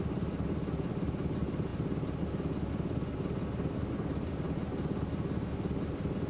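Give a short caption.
The Caterpillar C13 ACERT diesel engine of a NABI 416.15 transit bus running steadily, heard from inside the bus.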